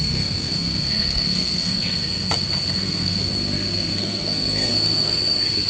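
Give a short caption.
Insects droning in one steady, unbroken high-pitched tone, over a faint low hum.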